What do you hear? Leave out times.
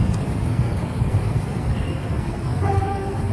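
Steady rushing noise of floodwater pouring across a street.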